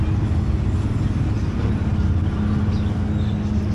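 A motor vehicle's engine running close by: a steady low rumble with a held hum.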